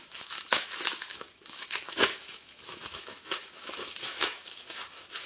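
Plastic bubble mailer being pulled open and handled: irregular crinkling of the plastic with a few sharper tearing sounds as the seal comes apart.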